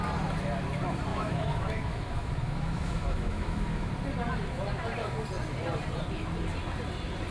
左營區果峰里, Kaohsiung City - In the bazaars and markets
In the bazaars and markets within the community, Traffic Sound, The weather is very hot